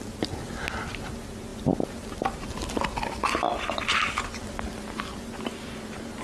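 A person chewing something hard in the mouth: a string of sharp clicks and crunches from about two seconds in to about four and a half seconds in, over a faint steady hum.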